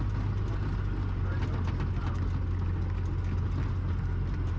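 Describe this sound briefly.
Pulling tractor's engine running steadily at low revs, heard from inside the cab.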